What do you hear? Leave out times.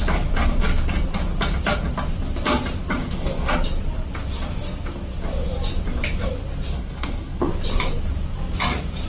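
Irregular small clicks and taps of hands fitting a wire into a single-pole MCB's screw terminal and handling the distribution box, over a low steady hum.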